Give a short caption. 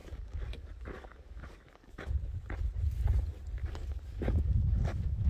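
A hiker's footsteps on a rocky dirt trail, with the tips of trekking poles clicking on the ground at a steady walking pace. Low rumbles on the microphone come and go several times.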